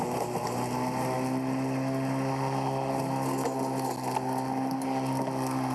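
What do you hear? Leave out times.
Neuton CE6.2 36-volt cordless electric lawn mower running under load while mowing: a steady motor-and-blade hum with scattered ticks.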